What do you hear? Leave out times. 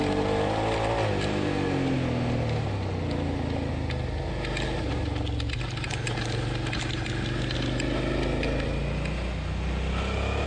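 Suzuki V-Strom 650's V-twin engine running under way, the revs rising and falling several times as the throttle is opened and closed.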